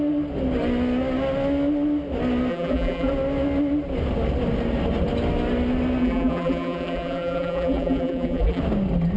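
Citroën Saxo Kit Car's four-cylinder engine at full throttle, heard from inside the cabin: it pulls hard through the gears with quick upshifts about a half, two and three and a half seconds in, holds high revs, then near the end the revs drop and flare in short swoops as it downshifts under braking.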